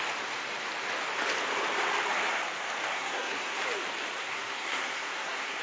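Running water of a small stream rushing steadily through a shallow, churning stretch of white water.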